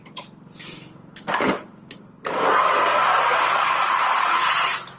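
A strip of aluminum trim coil being cut with a slitter run along a bending brake: a steady rasping noise lasting about two and a half seconds, starting abruptly about halfway through. It is preceded by a few light clicks and a short scrape.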